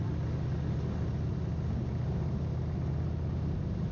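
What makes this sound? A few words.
motorcycle engine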